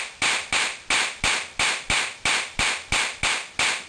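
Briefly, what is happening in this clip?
High-voltage capacitor-discharge sparks snapping across a modified spark plug and its trigger spark gap, fired by a reed-switch and TIP42 coil circuit, with the plug wet from sprayed water.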